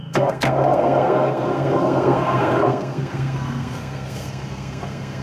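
A drain-jetting machine runs with a steady low drone while its high-pressure hose works down a blocked interceptor. Under half a second in there are two sharp knocks, then a loud rush of noise for about two seconds that fades back to the drone.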